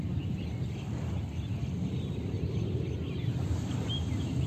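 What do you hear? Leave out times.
Small birds chirping.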